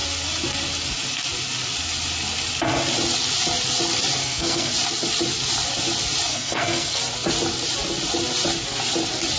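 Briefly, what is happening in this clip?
Oil and chopped garlic sizzling in a nonstick frying pan as diced capsicum, carrot and cucumber are tipped in, with a few sharp knocks against the pan.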